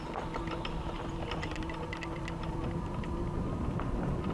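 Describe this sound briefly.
Bicycle being ridden over a rough track.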